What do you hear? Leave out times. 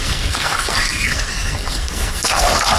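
Shimano Soare XR 2000HG spinning reel being cranked with a faint mechanical clicking as a hooked white bass is reeled in.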